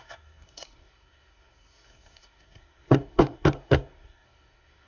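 Four quick, sharp knocks about a quarter of a second apart, a little past the middle, after a few faint clicks in the first second.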